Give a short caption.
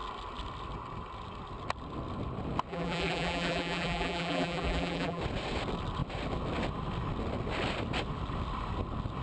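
Wind buffeting the microphone of a camera on a road bike moving fast along an asphalt path, with the bike's rolling noise beneath.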